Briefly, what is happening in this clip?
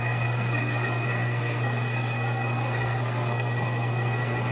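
Metal lathe starting up and running with a steady low hum while a tool bit cuts the muzzle end of a steel rifle barrel, turning a recessed crown and throwing curling chips.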